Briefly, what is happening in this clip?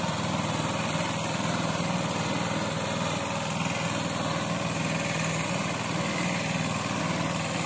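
Eicher 188 mini tractor's 18 HP single-cylinder diesel engine running steadily as it pulls a loaded trolley.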